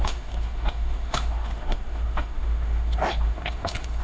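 Close-miked chewing of a soft, meat-filled bread roll: many sharp wet mouth clicks, several a second, with a fresh bite into the roll near the end.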